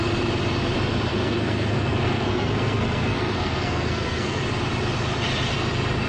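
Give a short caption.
Diesel-electric locomotives of a long freight train running with a steady, deep engine drone, with a few brief high-pitched squeals over it.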